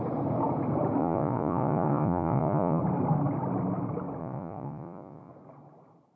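Low rush of churning water, building for about three seconds and then fading away to silence near the end.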